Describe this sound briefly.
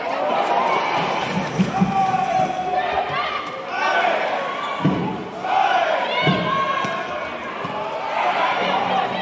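Volleyball rally in a sports hall.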